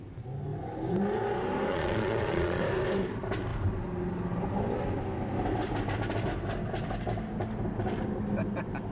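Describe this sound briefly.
Jaguar F-Type R Coupe's supercharged V8 on its stock exhaust, heard from inside the cabin, accelerating and revving up and down.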